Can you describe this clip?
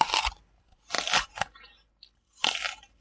Sound effects > Human sounds and actions
Comiendo manzana/biting into an apple
Una captura cercana de una persona mordiendo una manzana. A close-up shot of a person biting into an apple
manzana, Apple, bite, comiendo, fruit